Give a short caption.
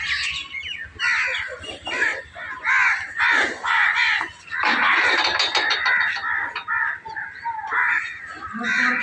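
Crows cawing over and over, several birds calling at once without a break.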